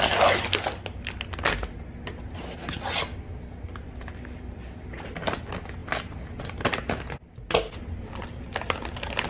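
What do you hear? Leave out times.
Pancake mix packaging being handled: the cardboard box and its plastic inner bag crinkling and rustling in bursts as the powder is poured into a glass bowl.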